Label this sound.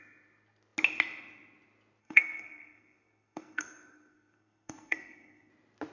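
percussion music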